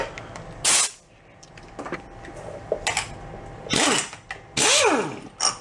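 Pneumatic impact wrench hammering in several short bursts on a small engine's flywheel nut, the motor winding down in pitch each time the trigger is let go. The nut does not come loose.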